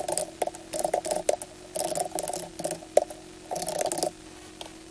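Typing on a computer keyboard: quick irregular runs of key clicks with short pauses between them, one sharper click about three seconds in, over a faint steady hum.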